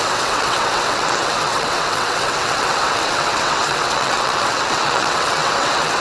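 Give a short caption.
Rain falling steadily, an even, unbroken hiss with no let-up.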